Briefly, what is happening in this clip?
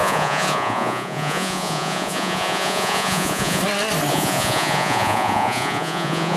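Rally cars' engines revving hard on a tarmac stage, the engine note climbing and dropping again and again through gear changes and braking.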